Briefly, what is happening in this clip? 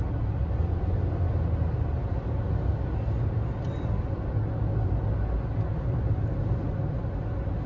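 Steady low rumble of a car driving along a highway, heard from inside the cabin.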